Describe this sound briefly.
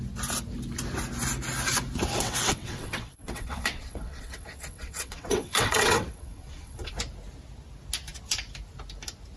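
Cloth shop towel rubbing over a metal air-valve housing as it is wiped clean, over a low steady hum.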